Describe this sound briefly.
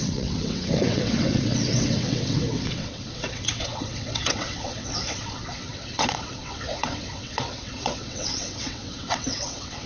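Knife cutting through cabbage stems and crisp outer leaves being snapped and torn off the heads.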